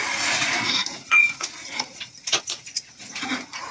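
Water pouring from a steel bowl into a pan of frying masala for about the first second. Then a sharp metal clink with a short ring, followed by a run of lighter clinks and scrapes as a steel ladle stirs the thinned curry in the kadai.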